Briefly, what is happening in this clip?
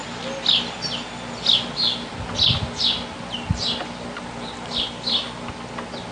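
A feeding flock of house sparrows chirping.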